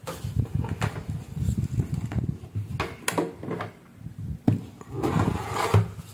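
Hard plastic clicks and knocks with low scraping rumbles as a Ninja blender's jar is twisted off its motor base and the base is picked up and turned over. Several sharp clicks stand out in the middle and later part.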